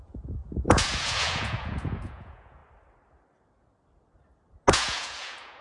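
Two 5.56 carbine shots about four seconds apart, each a sharp crack followed by a long echo that fades over a second or two.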